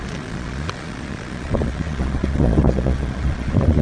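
A vehicle engine runs with a low, steady hum. From about one and a half seconds in, wind buffets the microphone in irregular gusts that grow louder toward the end.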